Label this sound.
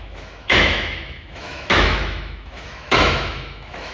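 jump landings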